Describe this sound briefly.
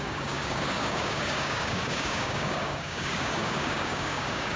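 Small waves breaking and washing up a sandy beach, with wind on the microphone.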